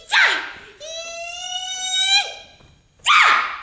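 A woman's voice giving a sharp cry that falls in pitch, then holding a long high note that rises slightly for about a second and a half before breaking off, then another loud falling cry near the end, with no words.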